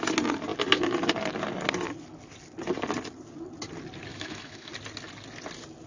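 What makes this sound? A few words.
pouring water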